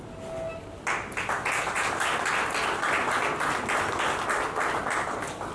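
Audience applauding. It starts abruptly about a second in and dies away near the end.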